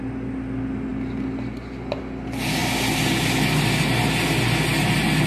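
Hot water running from a commercial coffee brewer's hot-water faucet into a plastic container of grated bar soap, a steady hiss that starts about two seconds in. Before it there is only a low steady machine hum and a light knock.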